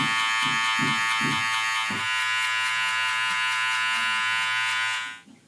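Cordless electric hair clipper buzzing steadily as it cuts short hair on the sides and nape, with soft pulses about three times a second over the first two seconds. It switches off abruptly near the end.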